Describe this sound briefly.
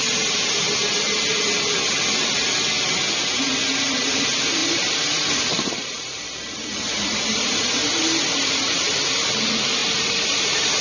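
Automatic bottle labeling machine running.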